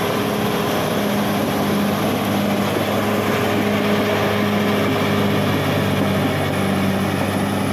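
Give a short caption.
Caterpillar D6R XL bulldozer's diesel engine running steadily as the dozer pushes soil and vegetation with its blade.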